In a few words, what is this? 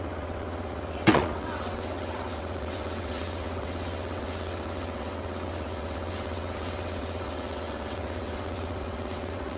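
hum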